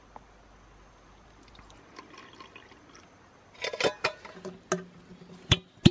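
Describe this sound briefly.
Metal clinks and knocks of kitchen utensils and a stainless steel hand juicer.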